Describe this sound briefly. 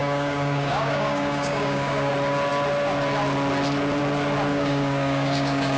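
John Deere 8600i self-propelled forage harvester working under load, picking up and chopping a grass windrow and blowing it into a trailer. Its engine and chopping drum make a loud, steady drone with a constant deep hum. The tractor pulling the trailer alongside runs with it.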